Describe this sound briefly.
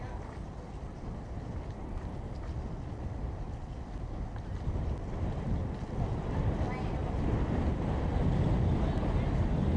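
Wind buffeting the microphone of a camera on a moving bicycle.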